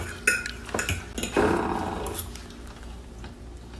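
Cutlery clicking lightly against dinner plates, a few sharp clinks in the first second and a half, then a short rough noise lasting about a second.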